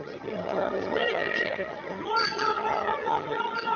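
Several high voices, children's and adults', talking and calling out over one another across the field, with no one voice clear.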